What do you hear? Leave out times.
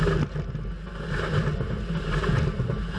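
CN freight train cars rolling directly overhead, heard from between the rails.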